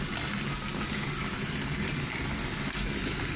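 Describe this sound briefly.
Battery-powered Brio toy trains running on wooden track: a steady whirring of small electric motors with the rumble of wheels, and a few scattered light clicks.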